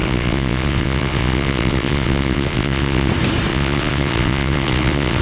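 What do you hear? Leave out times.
2020 Harley-Davidson Road Glide Limited's V-twin engine running at a steady cruise, with wind rushing over the microphone.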